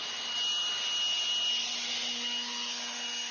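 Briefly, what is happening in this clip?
Milwaukee M18 FUEL 2724-20 brushless cordless leaf blower running steadily at full throttle on its high-speed setting: a rush of air with a steady whine over it.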